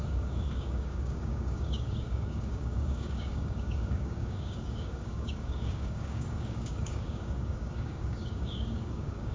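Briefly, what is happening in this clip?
Short, high chirping calls of American goldfinches, scattered all through, some falling in pitch and some coming in quick pairs, over a steady low background rumble.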